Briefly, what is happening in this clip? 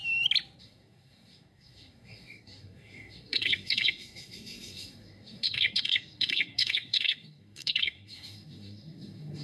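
A caged prenjak calling: loud, sharp, hooked chip notes, mostly in pairs and short clusters with pauses between.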